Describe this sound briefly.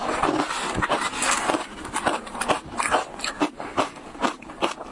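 Close-miked crunching of shaved ice as it is bitten and chewed.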